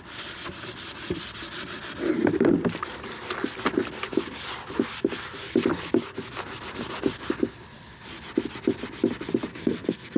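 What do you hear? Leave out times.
Scotch-Brite heavy duty scour pad scrubbing a wet Ninja Sizzle griddle plate in soapy water: irregular back-and-forth rubbing strokes.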